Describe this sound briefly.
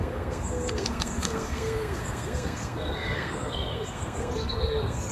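A pigeon cooing, a steady run of short, low calls, with small birds chirping high above it over a low background rumble.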